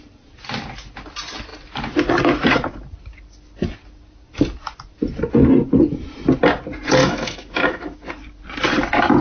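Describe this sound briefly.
Small tools and parts being handled on a wooden workbench during soldering work on guitar control wiring: irregular clicks, light knocks and rustling in scattered bursts, over a faint steady hum.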